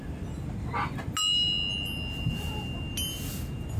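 A single metallic clink about one and a half seconds in, from a hanging metal medallion knocking against another metal piece. It rings on as a clear high tone for nearly two seconds and is stopped short by a second light click.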